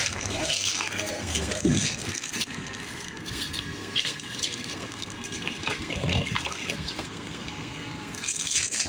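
Rustling and rubbing handling noise as a carried phone's microphone brushes against clothing and a cardboard box, with scattered soft thumps.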